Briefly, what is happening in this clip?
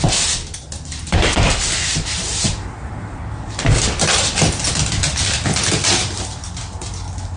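A small Yorkie-Pomeranian's claws clicking and skittering on a hard floor as she scampers about in play, with footsteps on the floor, coming in several bursts of quick clicks and knocks.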